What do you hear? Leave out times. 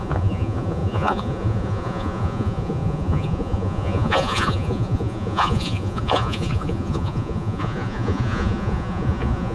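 Water sloshing and splashing at the side of a kayak as a large bass is let go by hand and kicks away, with a few sharp knocks on the hull.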